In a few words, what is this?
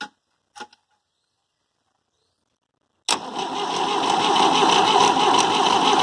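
tractor engine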